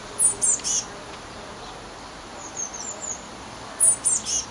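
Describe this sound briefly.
Blue tits calling with high, thin notes that slide downward, in short runs of two or three.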